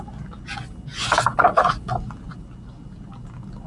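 A hardcover picture book being handled and its page turned: a tap, then a few short paper rustles about a second in.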